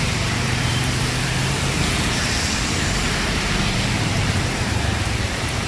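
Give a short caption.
Heavy rain falling on a road with a steady hiss, as cars drive past through the wet.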